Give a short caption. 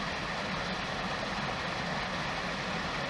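Small stream of water spilling over rocks in a steady, even rush.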